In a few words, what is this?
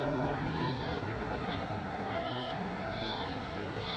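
jet engine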